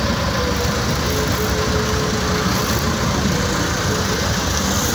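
Sportfishing boat's engines running steadily at low speed, a constant low rumble with a faint steady hum above it.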